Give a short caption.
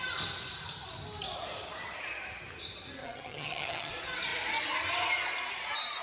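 Basketball dribbling and bouncing on a hardwood gym floor, with short knocks throughout, under indistinct overlapping voices of players and spectators echoing in a large gym.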